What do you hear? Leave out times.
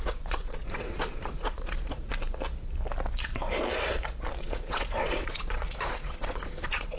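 Mouth sounds of eating wide, flat stir-fried noodles: steady wet chewing and smacking, with a few louder slurps of noodles, about four in all.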